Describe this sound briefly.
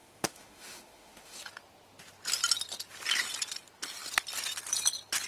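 Timberland work boots stomping and grinding on broken china plate shards and charred debris: crunching and clinking in bursts.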